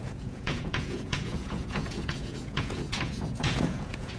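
Chalk writing on a blackboard: a string of short, sharp taps and scratches at irregular intervals as the letters are stroked on.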